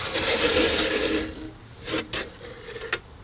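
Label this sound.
bench grinder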